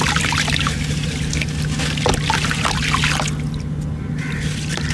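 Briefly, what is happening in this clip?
Gritty sand crumbled by hand from a crumbly sand block, pouring and trickling into a basin of water. Many small crunches and a few louder snaps come as the block is squeezed and broken, over a steady low hum.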